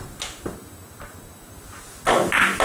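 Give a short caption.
Billiard balls clicking sharply against each other, with several hard clacks in three clusters.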